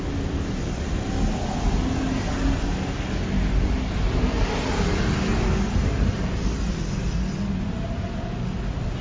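City road traffic: a steady rumble of engines and tyres, with one vehicle passing close about four and a half seconds in.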